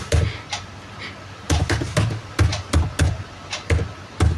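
Typing on a computer keyboard: a few single keystrokes, a short pause about a second in, then a steady run of about three keystrokes a second.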